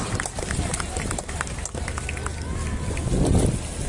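Crowd applauding at an outdoor event: scattered hand claps, with a low rumble swelling near the end.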